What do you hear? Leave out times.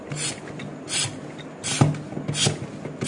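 Hand-pumped toy balloon launcher.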